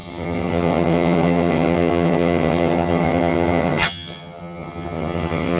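A single sharp crack of an FX Impact PCP air rifle firing, about four seconds in, over a steady rushing noise.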